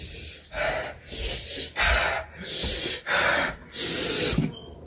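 A man gasping and breathing hard through his mouth, about eight quick hissing breaths in and out: panting from the burn of an extremely spicy gummy bear.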